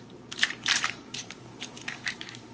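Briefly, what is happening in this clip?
Brown kraft paper crinkling and rustling in short, uneven bouts as kittens scramble and pounce on it.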